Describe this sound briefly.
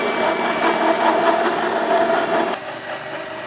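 1:10-scale RC crawler, an RC4WD Trail Finder 2 chassis under a Killerbody LC70 Land Cruiser body, crawling over loose dirt and rocks. The electric motor and gearbox whine rises and falls with the throttle while the tyres crunch on gravel.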